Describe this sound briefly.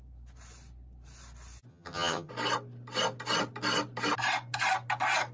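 Hand rasp scraping along a wooden axe handle in repeated strokes as the handle is thinned by hand. A few strokes come first.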